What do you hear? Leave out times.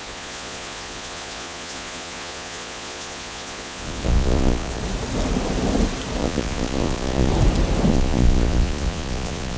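Steady hiss of rain.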